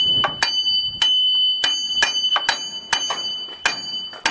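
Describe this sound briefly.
About a dozen hammer blows on the steel rear axle of a Case backhoe, each leaving a high metallic ring, as the axle is knocked out of its housing to reach the worn wheel bearings.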